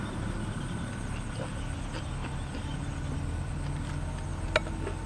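Someone eating close to the microphone: chewing noodles and raw vegetables, with two sharp clicks near the end, over a steady high insect buzz.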